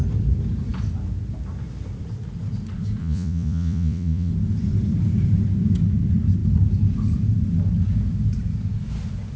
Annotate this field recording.
Engineering sound memory manipulator and dear neighbour of DER KANAL, Baignoire, performs live from in to the outside making us look like dreaming sheep, so much did it astonish to travel in sonic spheres like these.